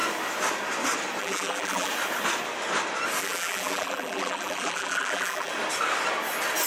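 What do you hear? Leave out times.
Freight train of tank cars rolling past close by: steel wheels rumbling and clicking over the rail joints, with a brief wheel squeal a few times.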